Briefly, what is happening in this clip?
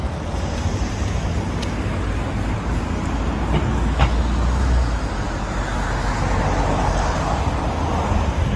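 Steady city street traffic.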